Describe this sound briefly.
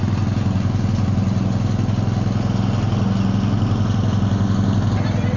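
Petrol lawn mower engine running loud and steady.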